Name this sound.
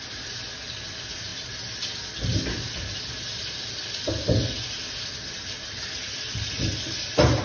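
water tap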